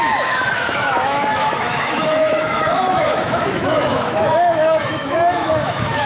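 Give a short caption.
Basketball bouncing on a hardwood gym floor during a game, amid the overlapping voices of players and spectators calling out.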